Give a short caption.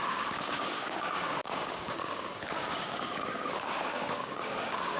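A pickleball rally: paddles strike the hollow plastic ball.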